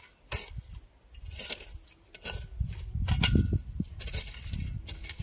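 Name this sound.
hoe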